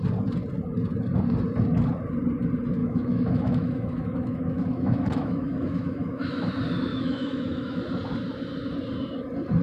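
Steady road and engine noise heard inside a moving car's cabin. From about six seconds in, a faint high whine slowly falls in pitch.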